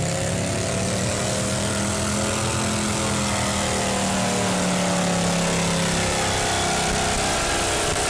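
A super stock garden pulling tractor's engine running loudly and steadily as the tractor drives along the track. Its pitch drops a little about six and a half seconds in.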